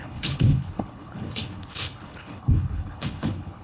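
A few scattered light clicks and taps, with a soft thump about three seconds in, as cutout numbers are pulled off a wall and pressed back onto it.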